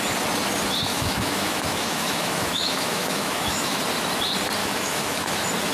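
A small bird calling with short high chirps, roughly one a second, over steady open-air background noise.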